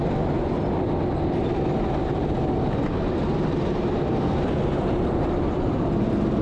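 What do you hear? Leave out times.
Sodi SR5 rental go-kart engine running hard, heard from the driver's seat, its note rising and falling repeatedly as the kart brakes and accelerates around the track.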